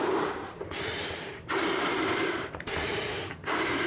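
A man blowing up a pearlescent latex balloon by mouth: three long, hard blows of breath into it, with a quick gasping inhale before each of the later two. These balloons are really tough to inflate.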